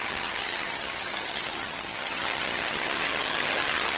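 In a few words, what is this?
waves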